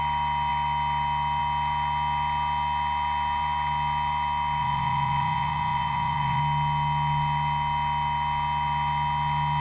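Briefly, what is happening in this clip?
Motor and propellers of a camera-carrying RC aircraft heard from on board, a loud, steady high whine at constant throttle.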